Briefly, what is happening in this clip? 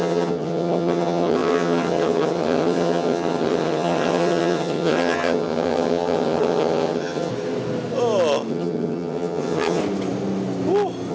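Car driven hard on studded tyres over an ice track, heard from inside the cabin. Its drive note rises and drops back again and again as it accelerates and slows through the corners.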